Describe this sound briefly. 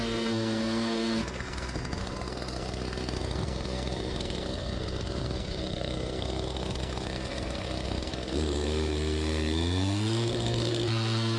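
Kubota GC-S500 walk-behind mower's two-stroke engine running steadily at working speed while cutting grass.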